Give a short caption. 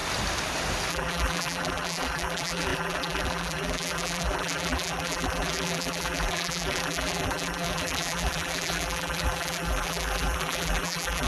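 Torrential downpour on pavement and grass: a loud, steady, dense rain noise with a constant low rumble underneath.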